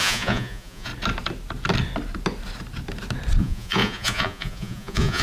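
Scattered plastic clicks and knocks as cable connectors are plugged into the back of a Lowrance Hook4 fish finder and the unit is handled on its mount, with a short rustle at the start and the sharpest clicks about four and five seconds in.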